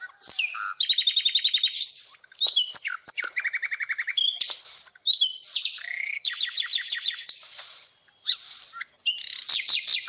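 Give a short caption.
Several birds chirping and singing in quick, repeated trills and whistled phrases, with hardly a pause.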